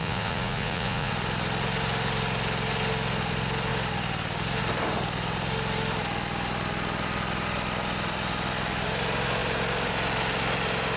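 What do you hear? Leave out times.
A stone splitter's small engine running steadily to drive its hydraulic pump.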